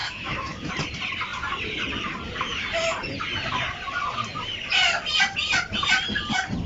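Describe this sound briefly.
A flock of tiger chickens clucking and squawking without a break, with many short, sharp calls overlapping one another as birds are caught and held up by their legs for weighing.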